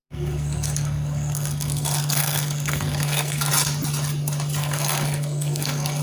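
Hands crinkling and tearing crumpled foil wrapping off a cake, many short scratchy rustles over a steady low hum.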